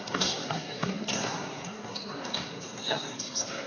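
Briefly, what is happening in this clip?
Basketball game play in a large sports hall: the ball bouncing on the court, brief high squeaks and indistinct players' voices calling out, all with hall echo.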